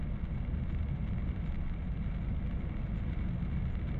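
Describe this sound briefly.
Steady engine and tyre noise of a car driving along a damp road, heard from inside the cabin.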